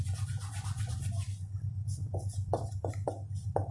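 Felt-tip marker writing on a whiteboard: a run of short squeaky strokes in the second half, over a steady low electrical hum.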